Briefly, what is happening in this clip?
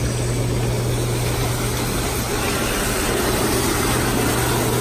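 Hot tub jets running.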